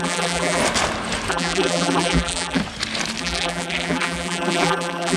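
Small waves washing in over a pebble beach, with a dog splashing through the shallows. Pebbles click and crunch throughout, and there is a louder burst of splashing about one and a half seconds in.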